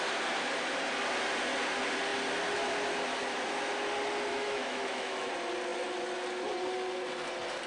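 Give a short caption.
A motor running steadily: a constant mid-pitched hum over a hiss.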